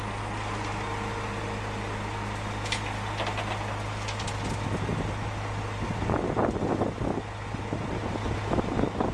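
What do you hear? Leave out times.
Cement mixer truck's diesel engine idling with a steady low hum.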